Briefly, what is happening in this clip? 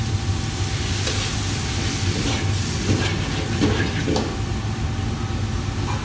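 Steady low roar of a commercial wok range: gas burners and the extractor hood running, with a steady faint hum.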